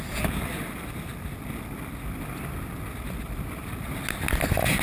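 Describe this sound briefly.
Low, steady rumble of wind and water on a small boat at sea.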